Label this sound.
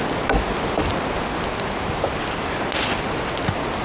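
hatchet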